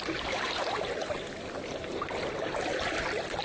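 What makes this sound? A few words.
water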